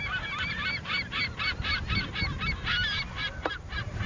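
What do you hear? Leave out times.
Wading shorebirds calling.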